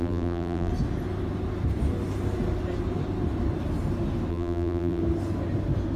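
Cabin noise of a STIB T3000 low-floor tram (Bombardier Flexity Outlook) running along the street: a steady rumble of wheels on rails with the traction motors humming. A motor whine grows stronger about two-thirds of the way through.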